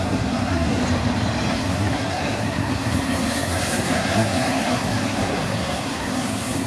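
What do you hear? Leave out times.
BNSF double-stack intermodal freight train passing at speed.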